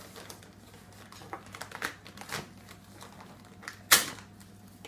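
Wrapping paper rustling and crinkling with scattered light ticks as a small child picks at a paper-wrapped gift box, and one sharp tap about four seconds in.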